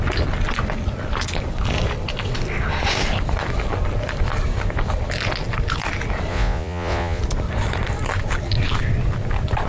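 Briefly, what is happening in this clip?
Crunchy biting and chewing of deep-fried momos, with many quick crackles of the crisp crust between the teeth and as pieces are torn apart.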